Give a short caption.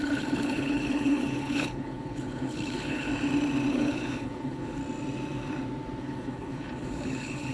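Wood lathe running with a steady motor hum while a skew chisel cuts the spinning juniper spatula blank, the cutting noise swelling with each pass and easing between passes.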